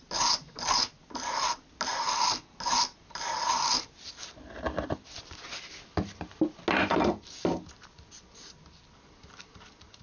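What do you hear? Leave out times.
A hand tool working a small piece of wood in a series of strokes.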